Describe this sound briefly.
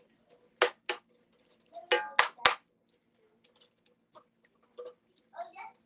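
A metal utensil scraping and clinking against a cast iron skillet while stirring sliced peppers and onions: about a dozen irregular sharp knocks and short scrapes, some with a brief ring. A faint steady hum runs underneath.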